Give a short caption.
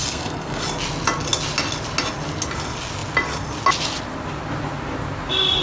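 Roasted coriander seeds and dried chillies tipped into a mixer jar with scattered light clicks.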